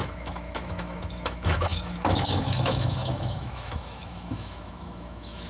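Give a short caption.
Handling noise from a handheld phone being moved about.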